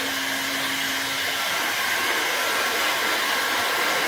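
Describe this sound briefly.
Handheld Bosch heat gun blowing steadily on a willow cricket bat.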